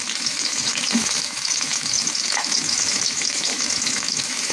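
Chopped onion and green chilli sizzling in hot mustard oil in a steel karahi: a steady crackling hiss with a few sharper pops.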